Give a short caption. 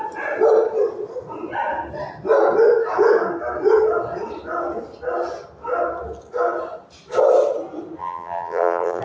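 Dogs in shelter kennels barking over one another almost without a break.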